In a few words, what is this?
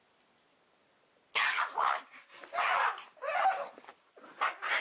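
dog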